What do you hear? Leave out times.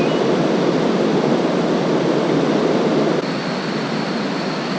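Steady rushing outdoor ambience.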